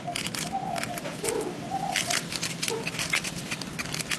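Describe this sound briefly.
A wooden spatula scraping and tapping against an aluminium frying pan in irregular clicks while it stirs sugar melting into caramel. Behind it, a bird calls faintly with short repeated calls.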